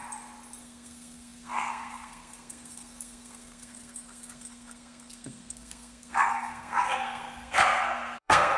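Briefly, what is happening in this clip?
Dogs barking repeatedly in loud clusters, each bark ringing on in the echo of a hard, tiled room, with a faint steady low hum underneath.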